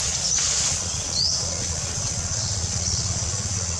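Outdoor ambience: a steady high-pitched insect drone over a low wind rumble on the microphone, with a single short rising bird chirp about one and a half seconds in.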